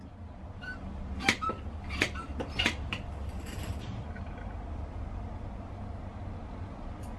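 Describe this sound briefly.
Glass and metal tea things clinking and clicking as they are handled and set down on a stone kitchen counter: a glass tea press, a metal strainer, a red mug.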